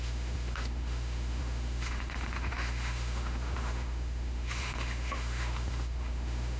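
Paper pages of a CD album's photo book being turned by hand, with a few short bursts of rustling and page flaps and a sharp tap about half a second in. A steady low hum runs underneath.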